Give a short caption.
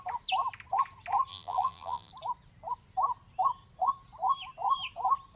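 White-breasted waterhen calling.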